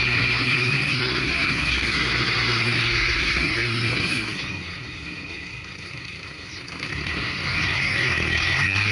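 Belarus 510 tractor's diesel engine running under load as it hauls a heavily loaded trolley across a soft field. About halfway through it dies down for a couple of seconds, then builds back up to full power.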